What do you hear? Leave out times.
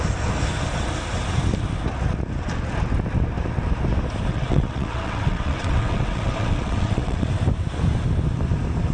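Steady wind rushing over a GoPro's microphone on a bicycle moving at race speed.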